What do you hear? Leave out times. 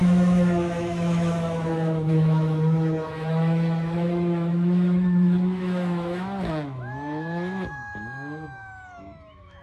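A side-by-side's engine revving up and held at high revs as it pulls through a deep mud hole.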